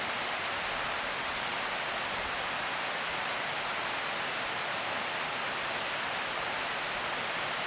Towson, MD, USA - Over the Water
Boom pole held out over the waterfall of the dam at Lake Rowland.
28 November 2016, 13:59